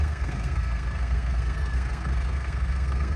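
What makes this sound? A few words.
SUV engine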